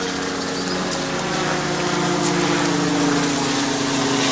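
A motor running steadily, its pitch and level rising slightly about two seconds in.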